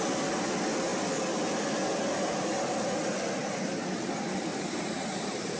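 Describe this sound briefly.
MTT Turbine Superbike Y2K's Rolls-Royce Allison gas turbine starting up and running, really loud.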